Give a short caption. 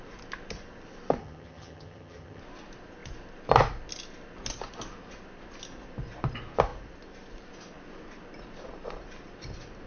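Steel dental pick scraping and clicking against a steel watch case, chipping leftover glass shards and heat-softened glue out of the crystal seat.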